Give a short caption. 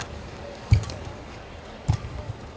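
Badminton rally.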